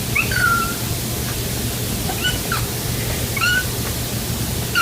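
Tabby kitten giving faint, tiny squeaky meows: about four short high-pitched calls, the first the longest and falling in pitch.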